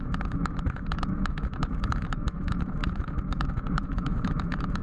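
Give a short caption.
Steady rush of wind and road noise on a camera riding with a racing bicycle at speed, with a constant hum and dense rattling clicks from road vibration.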